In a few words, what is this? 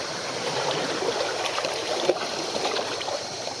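waves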